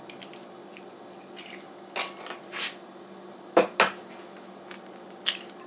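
Eggs being cracked against the rim of a glass mixing bowl: scattered light clicks and taps, with two sharp taps close together a little past halfway and another about a second later.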